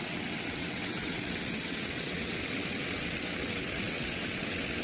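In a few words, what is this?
waterfall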